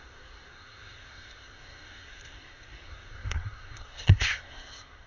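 A climber's body and gear knocking and scraping against a pine trunk close to the microphone as he shifts position aloft: a few knocks, one hard thump, then a brief scrape, over a faint low hum.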